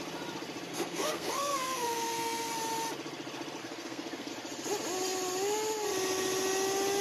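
Electric drill spinning an engine valve by a hose on its stem to lap it against its seat with fine grinding compound. The motor whine rises as it spins up and runs for about two seconds, stops, then starts again a little past the middle and keeps running.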